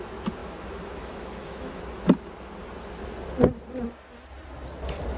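Caucasian/Carniolan honey bees buzzing steadily at an open hive, with three sharp knocks as the hive is closed up. The second and third knocks are the loudest.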